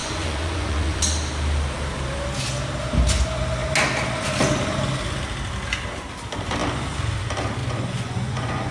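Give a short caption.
Gas torch fed from a bottled-gas cylinder, lit and burning with a steady low rush while it heats a tire vulcanizing press.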